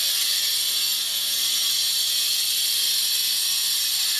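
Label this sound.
hiss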